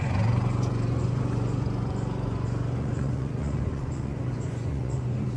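An engine running steadily with a loud, low hum that grows a little louder just under half a second in, with a faint high ticking about twice a second over it.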